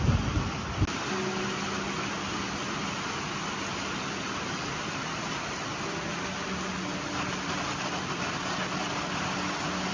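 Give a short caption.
Heavy tropical rain pouring onto paving and a shelter roof, a steady dense hiss, with the low hum of a vehicle engine idling underneath.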